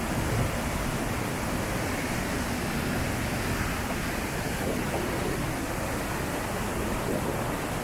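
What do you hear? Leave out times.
A mountain waterfall rushing.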